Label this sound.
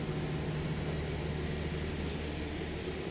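truck engine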